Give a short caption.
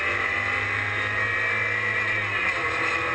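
Porsche 944 race car's four-cylinder engine at full race pace, heard from inside the stripped cabin, its pitch rising and falling as the driver accelerates and lifts through the corners.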